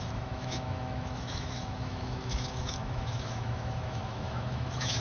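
Footsteps crunching through dry fallen leaves and brush, short crackles coming irregularly about once a second, over a steady low hum.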